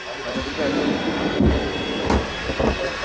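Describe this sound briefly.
Two short knocks.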